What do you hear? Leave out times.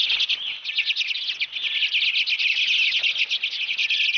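A flock of common redpolls twittering and chattering continuously in dense, rapid, overlapping calls.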